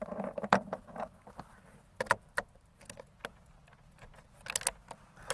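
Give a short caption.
Scattered light clicks and rattles of gear being handled at a shooting bench.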